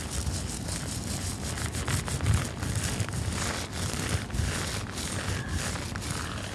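Scratching and handling of a rhinestone-studded face mask: a dense, scratchy hiss full of small clicks, with a soft thump about two and a half seconds in.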